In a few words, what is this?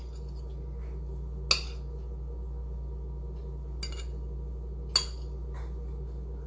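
spoon and plate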